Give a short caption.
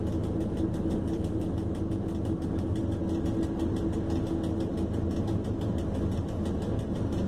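Steady running noise inside the cab of an ET22 electric freight locomotive under way on the main line, with a constant hum over the rumble of the wheels on the rails.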